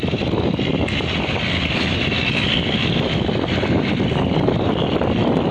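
Wind blowing across the microphone in a steady, gusty rush, over a low rumble.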